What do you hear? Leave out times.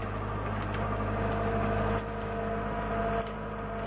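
John Deere skid steer loader's engine running under load, rising and dipping as it works. Over it come scattered sharp cracks and snaps of brush and small trees being torn out by its tree-puller grapple.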